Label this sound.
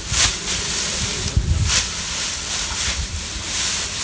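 grass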